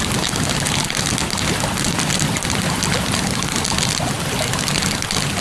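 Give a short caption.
Wood fire crackling with frequent sharp pops over the steady rush of flowing river water.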